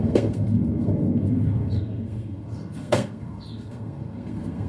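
Two sharp knocks from the plastic top cover of a washing machine being handled, a lighter one about half a second in and a louder one about three seconds in, over a steady low rumble.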